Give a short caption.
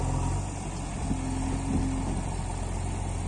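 JCB 3DX backhoe loader's diesel engine running under load while its front loader bucket is lowered and worked.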